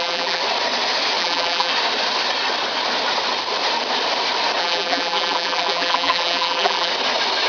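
Passenger train coaches passing close by at speed: a loud, steady rush of steel wheels on rail.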